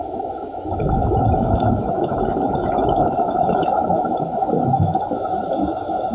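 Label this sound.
scuba regulator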